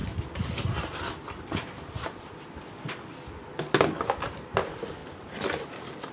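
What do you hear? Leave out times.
Cardboard packaging and plastic wrap being handled: irregular crackling and rustling of cardboard, with sharp knocks now and then.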